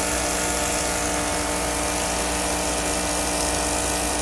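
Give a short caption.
Small airbrush compressor running with a steady hum, with an even hiss of air from the airbrush.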